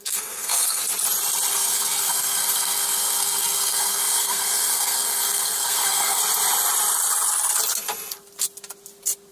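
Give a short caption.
Drill press motor running with a steady hum while a twist drill bores into a thick steel plate: two long stretches of cutting noise.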